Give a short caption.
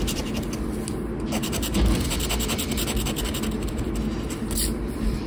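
Rapid, faint scratching of the coating off a paper lottery scratch-off ticket, in quick repeated strokes.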